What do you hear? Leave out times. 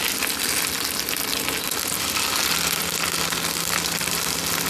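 Skewered rice-paper tteok rolls frying in a generously oiled nonstick pan: a steady sizzle with many sharp crackles and pops.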